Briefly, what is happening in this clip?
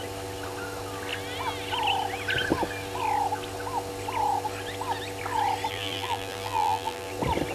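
Wild animal calls.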